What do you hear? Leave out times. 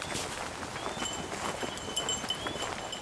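Footsteps walking over dry, stony forest ground: irregular crunches and scuffs.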